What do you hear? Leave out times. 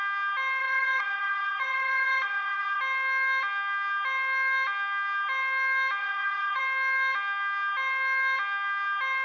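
Dutch police two-tone siren, alternating steadily between a high and a low note in an even repeating pattern.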